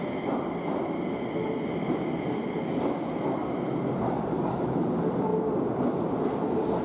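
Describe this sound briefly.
A Keio 5000-series electric train running past along an underground station platform, its wheels and motors giving a loud, steady rumble.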